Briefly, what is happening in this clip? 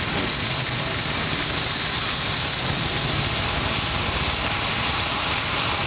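Steady hiss of city traffic, cars passing on the square, with no single event standing out.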